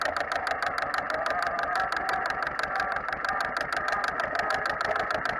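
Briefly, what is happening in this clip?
Zetor 25 tractor's two-cylinder diesel engine running as the tractor drives along, with distinct exhaust beats.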